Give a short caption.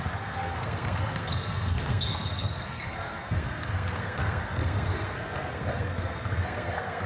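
Basketball dribbled on a hardwood gym floor.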